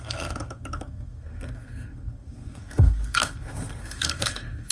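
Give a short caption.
Irregular clicks and clattering of hard plastic as the Shark NV380's clear dust cup is detached and handled, with a longer rattling stretch in the later part.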